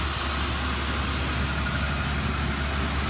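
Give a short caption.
The Cummins diesel engine of a 2006 Ingersoll Rand XP750WCU portable air compressor running steadily, a deep, even hum.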